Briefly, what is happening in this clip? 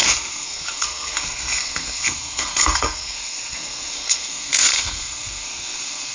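A few sharp clicks and knocks of pencils being put down on a desk and a paper sheet being shifted.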